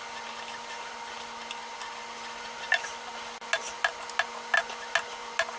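A small hand tool turning in a wooden ukulele headstock where the tuning machines' small mounting screws go, giving sharp separate clicks. The clicks start about two and a half seconds in, come roughly twice a second, and crowd together near the end.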